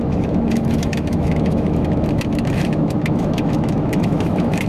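Plastic snack wrapper crinkling in quick, irregular crackles as it is handled and opened, over the steady drone of a car driving, heard inside the cabin.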